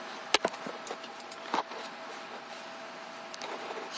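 Handling noise from a handheld phone camera being moved about: scattered knocks and rubbing clicks over a steady background hiss with a faint steady tone.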